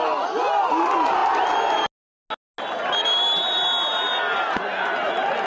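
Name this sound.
crowd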